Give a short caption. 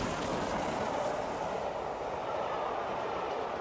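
Bulleid West Country class three-cylinder steam locomotive and its train passing close by at speed.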